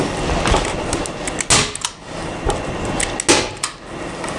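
Manual staple gun firing staples through automotive carpet into a table, a few sharp snaps with the two loudest a little under two seconds apart and lighter clicks around them.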